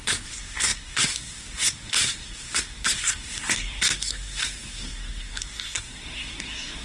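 A tarot deck shuffled by hand: quick, irregular snaps and slaps of the cards for about five seconds, thinning to a few faint clicks near the end.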